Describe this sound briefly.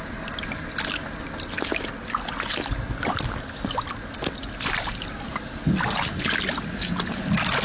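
Rocks being lifted and turned over in shallow seawater: many short, sharp knocks of stone on stone and splashes of water, over a steady low rumble.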